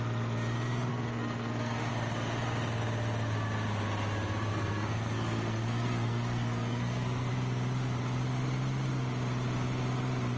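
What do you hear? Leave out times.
Pulling tractor's diesel engine held at high revs under full load as it drags a weight-transfer sled.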